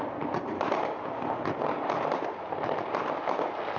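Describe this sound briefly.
Fireworks display going off: a rapid, continuous stream of bangs and crackles from bursting aerial shells.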